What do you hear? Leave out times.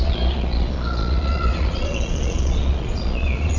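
Several birds calling.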